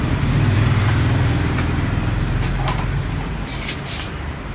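A low, steady rumble that slowly fades, with a few faint clicks and two short hissy bursts near the end.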